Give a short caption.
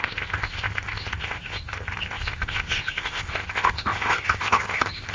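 Young chickens clucking and peeping softly as they feed, with many quick taps of beaks pecking grain from a pan.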